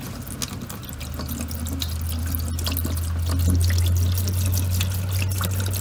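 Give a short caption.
Water poured into a bathtub running down through a freshly glued PVC tub drain and P-trap, heard from just beneath the pipes during a leak test: irregular splashing, trickling and dripping over a steady low hum.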